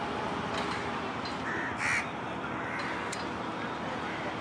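Crows cawing several times, the loudest call about two seconds in, over the steady hum of the ferry's engine.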